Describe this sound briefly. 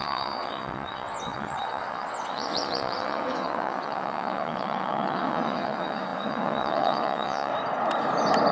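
Boeing 747's four jet engines, a broad rushing roar growing steadily louder as the airliner passes low overhead.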